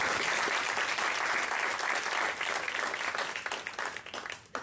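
Applause from a small group of people clapping, starting at once and dying away near the end.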